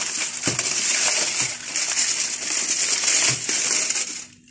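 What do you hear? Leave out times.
Aluminium foil being peeled and crumpled off containers.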